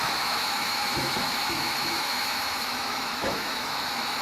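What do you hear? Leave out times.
Large sawmill bandsaw running loud and steady with a high-pitched whine, its blade ripping a small teak log into boards. A few wooden knocks.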